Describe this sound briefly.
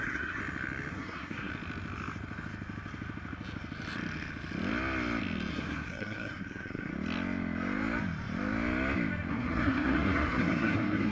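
Honda CRF250R's single-cylinder four-stroke motocross engine under riding, revving up and falling back again and again as the throttle is opened and closed over the track.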